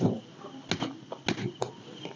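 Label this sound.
machete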